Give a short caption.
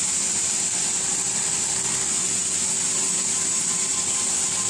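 Sawmill saw running steadily while logs are fed through and cut, a constant motor hum under a high hiss.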